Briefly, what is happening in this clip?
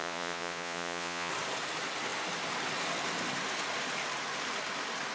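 Lionel O-gauge electric train, a 1960s ALCO diesel set pulling hopper cars, running on the layout's track.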